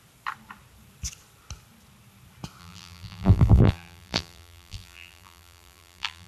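Sparse light clicks and taps from a small plastic toy figure being handled and set down on a windowsill. About three and a half seconds in there is a short cluster of louder, low thumps, followed by one sharp click.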